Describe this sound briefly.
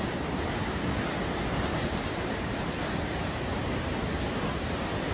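Steady, continuous rush of a river in flood, its fast-moving water making an even roar, with wind on the microphone.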